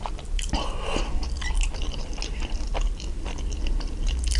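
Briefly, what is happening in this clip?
Close-miked chewing of a mouthful of Samyang Carbo spicy instant noodles, with many wet mouth clicks and smacks and an occasional crunch.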